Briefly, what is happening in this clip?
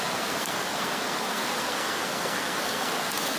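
Steady rush of a fast-flowing river over rapids, with a couple of faint clicks.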